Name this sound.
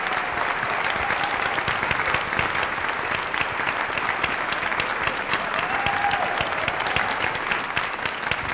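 applause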